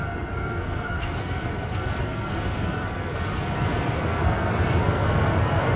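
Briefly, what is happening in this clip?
JR Hokkaido DF200 diesel-electric locomotive approaching at the head of a container freight train: a low engine rumble growing steadily louder.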